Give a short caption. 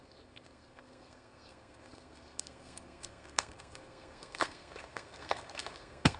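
Hands handling thin electrode lead wires and plastic packaging: scattered light clicks and ticks, in two clusters.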